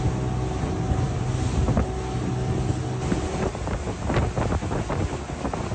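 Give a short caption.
Twin Evinrude V6 outboard motors running at speed, their steady drone mixed with wind buffeting the microphone and the hiss of the wake spraying behind the boat.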